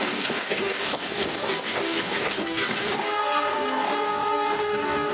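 Passenger train running on the rails with wheel clatter and a few short squeals. A little past halfway the diesel locomotive's horn starts a long, steady blast of several notes at once.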